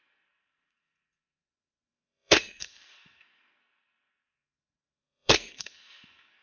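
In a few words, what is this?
rifle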